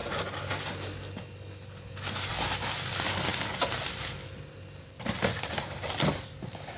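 Plastic packaging and bubble wrap rustling and crinkling as a plastic tub is handled and lifted out of a cardboard box, with a couple of light knocks near the end.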